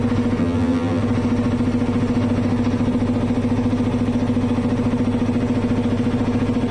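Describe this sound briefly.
A freshly serviced 3 HP belt-driven reciprocating air compressor running steadily under load, pumping up its tank before the pressure switch cuts it out. A loud, even mechanical hum with no change through the whole stretch.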